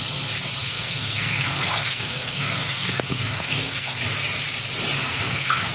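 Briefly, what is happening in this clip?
Tap water running steadily into a kitchen sink, splashing as hands wash under the stream.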